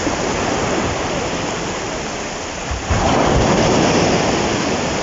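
Small Mediterranean waves washing onto a pebbly beach: a steady wash of surf, with one wave breaking louder about two and a half seconds in and fading over the next two seconds.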